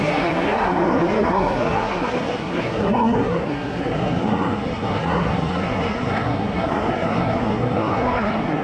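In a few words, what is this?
jet engine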